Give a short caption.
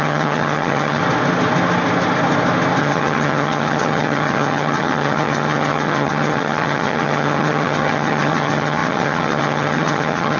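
Diesel engine of a Volvo A30C articulated dump truck idling steadily, heard from inside its cab.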